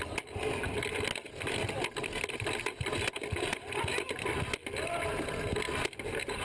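Sports wheelchair rolling fast on a hardwood court, heard through its own frame: a rattling rumble with frequent knocks and clicks.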